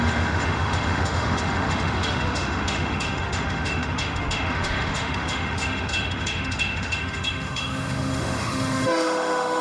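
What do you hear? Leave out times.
Union Pacific freight train passing: railcar wheels rolling on the rails.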